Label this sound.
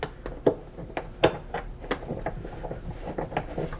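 switch plate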